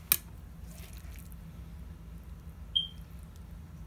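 Two sharp clicks in quick succession, then a single short high-pitched chirp about three seconds in, over a low steady hum.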